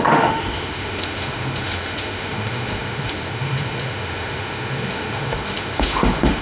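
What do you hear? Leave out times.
Kitchen handling clinks and knocks as a bowl and a dough ball are worked on a counter.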